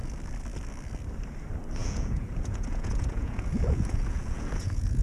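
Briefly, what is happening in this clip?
Wind buffeting the microphone of a mountain-bike-mounted camera over the rumble of knobby tyres on a gravel dirt singletrack, with light rattles from the bike.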